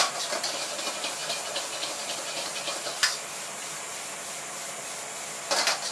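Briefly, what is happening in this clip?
A metal ladle scraping and clanking against a wok as fried rice is stir-fried and tossed.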